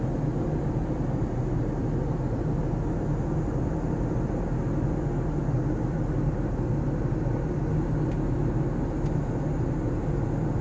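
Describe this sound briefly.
Steady low rumble and rush of an Airbus A380's jet engines and airflow in cruise, heard inside the cabin at a window seat over the wing.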